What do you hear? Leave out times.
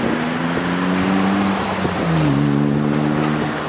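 A road vehicle's engine accelerating.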